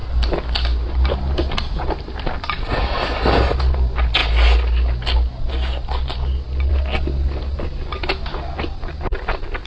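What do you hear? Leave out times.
Close-miked chewing and crunching of food, full of short crisp clicks.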